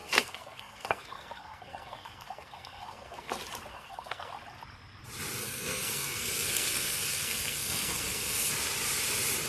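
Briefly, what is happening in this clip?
Flowing stream water.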